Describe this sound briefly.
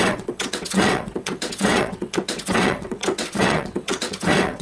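Metal shaper running, its tool taking a shallow cut along the chain-drilled edge of a plate held in the vise.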